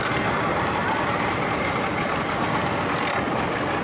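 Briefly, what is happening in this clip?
Steady rushing noise of wind and water around a boat on open water.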